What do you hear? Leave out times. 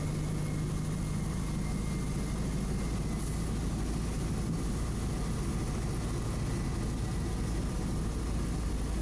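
PAZ-32054 bus engine running under way, with road noise, heard from inside the passenger cabin. The engine note is steady.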